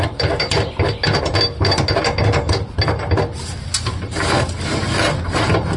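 A lawn tractor seat being worked on its steel slide bracket: metal scraping and rubbing with irregular rattling clicks.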